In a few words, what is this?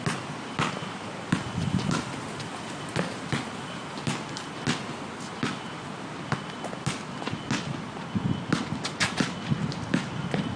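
basketball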